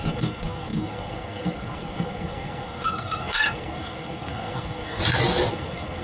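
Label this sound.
spoon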